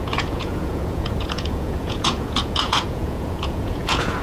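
Irregular small clicks and taps of a hand working the controls on an air rifle and its scope, with the sharpest click about four seconds in.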